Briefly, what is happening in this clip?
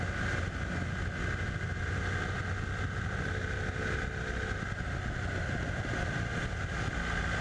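BMW R1200R LC's liquid-cooled boxer twin running steadily under way on the road.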